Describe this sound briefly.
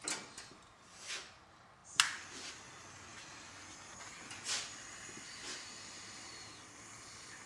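Small clicks and rustles of a soldering tool and wires being handled, over a steady faint hiss.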